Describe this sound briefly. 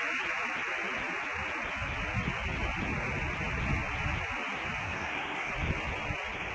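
Steady hiss from a nest-camera microphone, with wind rumbling on the microphone in a few stretches.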